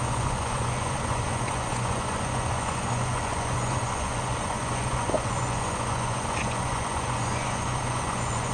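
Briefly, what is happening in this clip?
A steady, even engine-like drone.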